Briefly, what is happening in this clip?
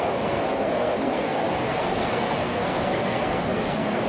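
Loud, steady rush of the coaches of an express train passing at high speed, around 130 km/h: wheels on rail and air noise.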